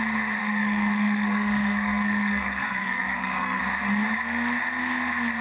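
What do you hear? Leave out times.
Mini jet boat's engine running steadily at speed.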